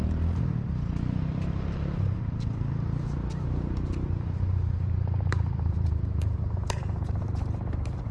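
Pickleball rally: sharp pocks of paddles striking the plastic ball, one right at the start and several in quick succession from about five and a half seconds in, over a steady low rumble.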